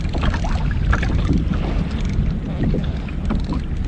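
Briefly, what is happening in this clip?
Wind buffeting the microphone over water lapping at a fishing kayak's hull, with scattered clicks and knocks from the reel being cranked while a fish is fought on the line.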